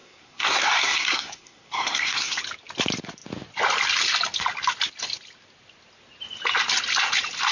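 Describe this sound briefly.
Muddy stream water splashing and sloshing around a person wading thigh-deep and groping through it with their hands while fishing by hand.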